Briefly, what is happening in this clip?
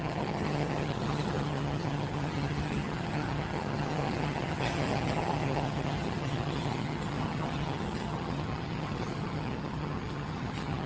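Steady road traffic noise from cars and motorbikes on the adjacent road.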